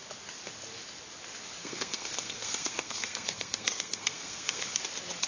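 Bamboo leaves rustling and crackling in quick, irregular clicks as a golden monkey grabs and strips them to feed, starting about one and a half seconds in, over a steady hiss of forest background.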